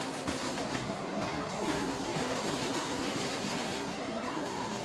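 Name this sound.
freight train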